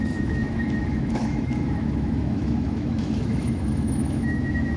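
West Midlands Metro CAF Urbos 3 tram standing under the overhead wire with its pantograph raised, its equipment running with a steady low hum and a thin high whine. There is a faint click about one and a half seconds in.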